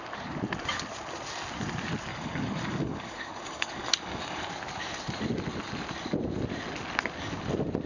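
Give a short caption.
Mountain bike ridden along a dirt single-track trail, heard from a camera on the move: steady wind noise on the microphone with uneven low rumbling swells, and a few sharp knocks and rattles from the bike over bumps.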